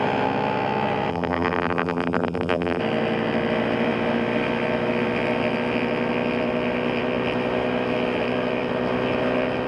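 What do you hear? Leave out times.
Motorcycle engine running at road speed under onboard wind and road noise.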